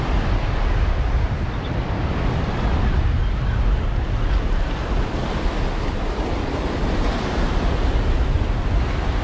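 Sea surf washing and breaking against a rocky shoreline, swelling and easing, with wind rumbling on the microphone.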